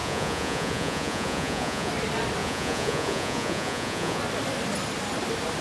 Pl. des Vosges, Paris, France - AMB PARIS EVENING PLACE DES VOSGES MS SCHOEPS MATRICED
This is a recording of the famous 'Place des Vosges' located in the 3th district in Paris. I used Schoeps MS microphones (CMC5 - MK4 - MK8) and a Sound Devices Mixpre6.
France métropolitaine, France